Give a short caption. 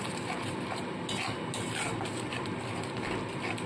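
Metal spatula stirring and scraping a thick masala paste of cashew and melon-seed (charmagaj) paste in a metal kadai, with scattered clicks and knocks of the spatula against the pan. Under it the paste sizzles steadily as it fries.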